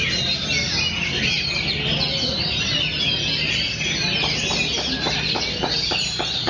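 Many caged songbirds, the oriental magpie-robin among them, singing at once: a dense, unbroken mix of overlapping whistles and chatter. A run of quick sharp ticks, about five a second, comes in about halfway through.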